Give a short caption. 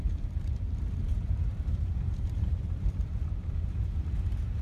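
Steady low rumble of a vehicle on the move, engine and road noise heard from inside the vehicle.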